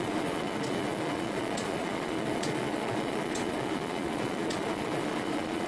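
Sharp, faint clicks about once a second, unevenly spaced with two close together near the end, over a steady low hiss.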